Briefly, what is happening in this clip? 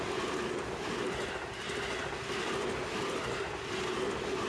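Seibu Ikebukuro Line electric commuter train passing close by at speed: loud, steady wheel-on-rail rumble with a rhythmic clickety-clack of the wheels running over rail joints.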